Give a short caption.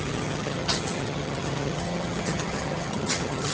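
Double-decker city bus's engine running, with road noise heard from the upper deck, and a few short clicks or rattles over the steady hum.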